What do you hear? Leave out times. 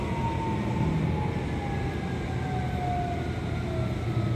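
Tokyo Metro 17000 series motor car's Hitachi SiC-VVVF inverter and traction motors whining as the train slows, the pitch falling steadily, over a steady rumble of wheels on rail heard inside the car.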